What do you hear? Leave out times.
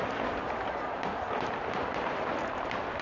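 Aerial firework shells bursting overhead.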